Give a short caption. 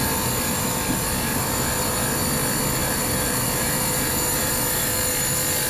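Machinery running steadily: a constant drone with several unchanging high-pitched whines over it.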